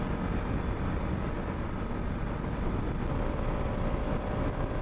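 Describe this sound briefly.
Motorcycle cruising steadily on a highway: an even engine drone under a heavy rush of wind noise.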